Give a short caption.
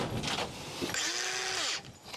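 Bosch angle grinder running and grinding down a metal blade held in locking pliers, a steady high whine with a harsh hiss.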